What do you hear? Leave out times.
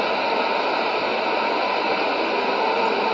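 Sony ICF-2001D shortwave receiver tuned to 6160 kHz AM, giving a steady hiss of static and band noise with no programme audible.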